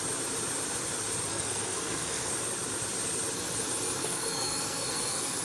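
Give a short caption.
Light turbine helicopter running on the ground: a steady turbine whine with a thin high tone over an even rushing noise.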